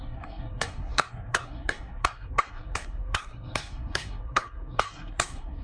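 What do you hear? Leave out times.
Odenwolf W Sow Catcher fixed-blade knife hacking at a piece of wood to carve a pointed end.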